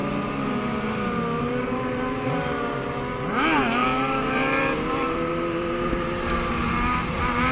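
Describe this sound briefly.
Several sport-bike engines running together at steady revs, their pitch sliding up and down as riders work the throttle.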